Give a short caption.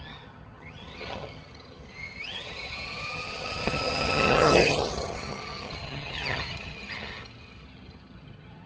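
Brushless RC monster truck making high-speed passes: its electric motor whine climbs in pitch as it accelerates.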